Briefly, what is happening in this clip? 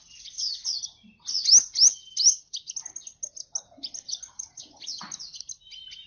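Sunbirds singing: high-pitched twittering made of rapid trills of quick sliding chirps, in repeated bouts broken by short pauses.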